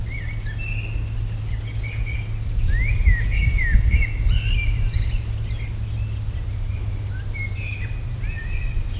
Birds call late afternoon under the former quarry.
11 June 2015, ~16:00